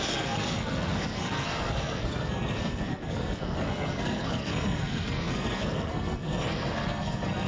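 Boeing 777-200's twin jet engines at takeoff power during the takeoff roll: a loud, steady rumble with a faint high whine over it.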